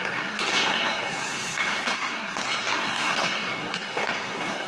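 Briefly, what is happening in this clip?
Hockey pucks and sticks clacking in a goalie shooting drill: a string of scattered sharp knocks.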